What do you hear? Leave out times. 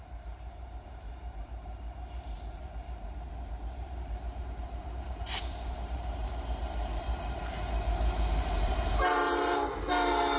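CN freight diesel locomotives approaching.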